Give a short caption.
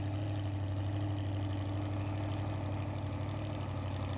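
Big engines of lifted 4x4 mud trucks running.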